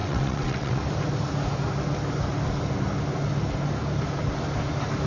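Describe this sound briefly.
A steady, low machine hum that runs on without change.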